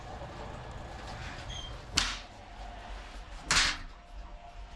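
Steady low rumble inside a moving passenger train, with two short swishes, about two seconds in and nearly four seconds in, the second one louder.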